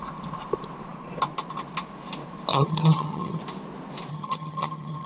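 Light clicks and taps of a plastic clip-in screw insert being pushed by hand into a slot in a car's steel chassis rail, with two louder knocks a little past halfway.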